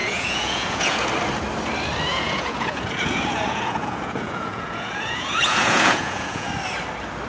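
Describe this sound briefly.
Traxxas XO-1 radio-controlled car's brushless electric motor whining as it accelerates in repeated runs, the whine rising in pitch several times.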